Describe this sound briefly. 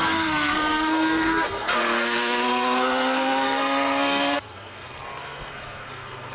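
Racing Piaggio Ape three-wheeler's small engine revving hard under full load up a hill-climb course.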